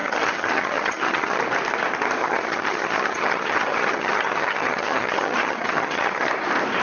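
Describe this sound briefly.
Audience applauding steadily, a dense run of hand claps, with some voices mixed in.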